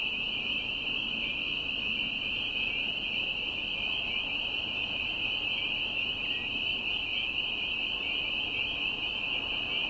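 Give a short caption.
A dense chorus of spring peepers: many high-pitched peeps overlapping into one steady, shrill ring.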